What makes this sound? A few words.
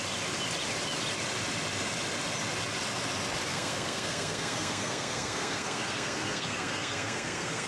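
rushing noise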